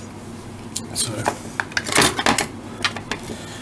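Sharp clicks and knocks of test leads and crocodile clips being handled against a small plastic instrument case, with one loud knock a little past halfway and a few lighter clicks after it, over a steady low hum.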